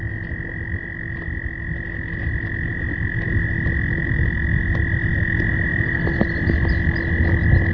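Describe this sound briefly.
Frogs calling in their spring courting chorus: a continuous high-pitched call that holds steady throughout and grows gradually louder, over a low rumble.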